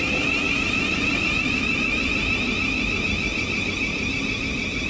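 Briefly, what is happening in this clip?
Southeastern Class 707 electric multiple unit, two units coupled, arriving at a platform.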